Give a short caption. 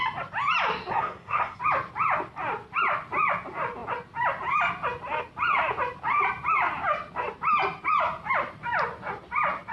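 Newborn puppies crying.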